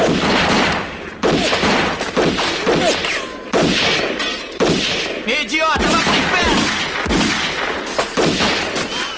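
Gunfire in quick runs of shots from a handgun and a submachine gun, with voices shouting over it.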